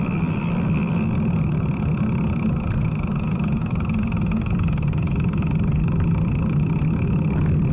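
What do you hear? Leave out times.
Steady rush of wind on the microphone and tyre noise from a road bicycle rolling on asphalt.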